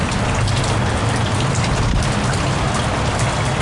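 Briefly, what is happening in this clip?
Steady rain falling onto standing water and wet ground, a dense scatter of small drop ticks over an even hiss.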